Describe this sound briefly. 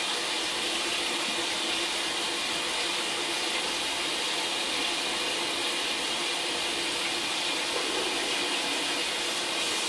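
Kitchen tap running steadily, water splashing over strawberries being rinsed.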